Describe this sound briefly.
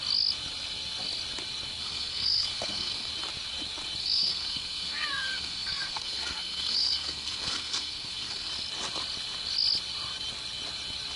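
Night insect chorus: a steady high-pitched chirring of crickets.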